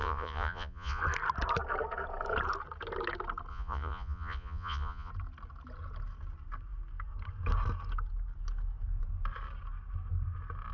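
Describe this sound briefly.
Shallow seawater lapping and sloshing close by, with a low wind rumble and scattered splashes and knocks.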